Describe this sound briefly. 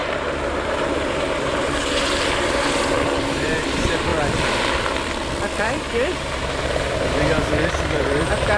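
Helicopter flying close by.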